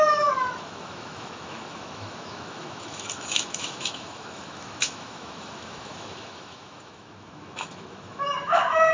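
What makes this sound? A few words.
rooster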